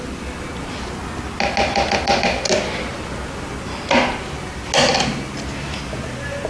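Wooden stirring stick and plastic measuring jugs knocking: a quick run of about seven light clicks in a little over a second, then two single knocks about a second apart.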